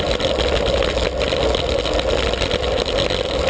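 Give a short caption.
Wind rushing over the microphone of a bike-mounted action camera on a fast road-bike descent, with tyre noise from the asphalt: a loud, steady rushing noise with a deep rumble underneath.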